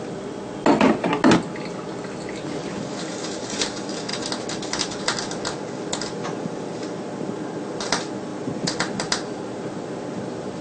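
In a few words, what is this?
pouring liquid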